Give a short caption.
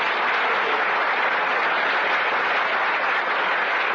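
Studio audience laughing and applauding in a steady, loud wash of sound, heard on a 1947 radio broadcast recording.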